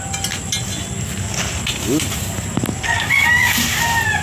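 A rooster crows once, a drawn-out call of about a second starting some three seconds in. Earlier there are a few sharp clicks and knocks.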